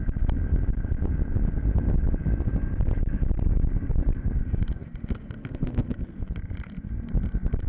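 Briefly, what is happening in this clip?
Minibike engine at race pace, heard through an onboard camera, with heavy wind buffeting on the microphone.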